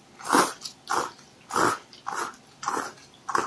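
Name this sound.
noodle slurping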